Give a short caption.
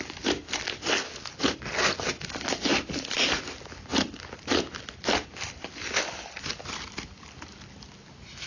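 Hands kneading and pressing a big lump of soft pink slime, giving an irregular run of sticky pops and crackles.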